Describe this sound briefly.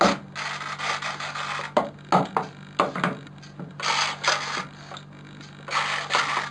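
Small model tugboat in a water-filled washbasin, its propeller churning the water in irregular short bursts, with sharp clicks and knocks, over a steady low hum.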